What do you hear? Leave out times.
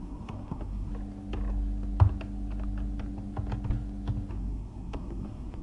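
Typing on a laptop keyboard: irregular, light key clicks, over a steady low hum.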